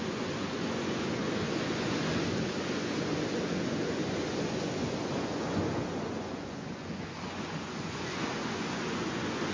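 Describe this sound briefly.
Ocean surf washing on a shore.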